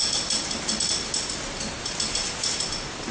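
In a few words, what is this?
oil lamp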